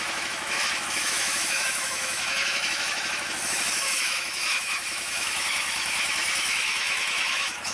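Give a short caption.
Old diesel engine running steadily and driving a large circular saw table.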